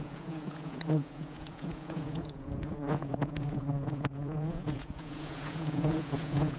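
A dense swarm of giant honeybees buzzing loudly around the microphone as their open hanging combs are disturbed: a steady low drone, with scattered knocks and rustles from gloved hands working close by.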